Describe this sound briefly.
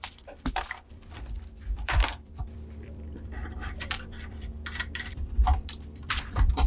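Dried mud crust being cracked and picked off a rusted STEN Mk2 submachine gun, with a metal pick scraping: a dense run of small crackling clicks and scrapes as clumps break away and drop.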